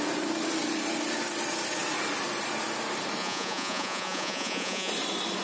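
Steady mechanical drone with a low hum, a little louder about half a second in.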